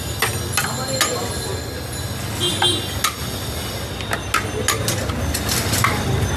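Metal serving spoon knocking and scraping against a large metal biryani pot as rice and mutton are scooped out: about a dozen sharp, irregular clinks over a steady low hum.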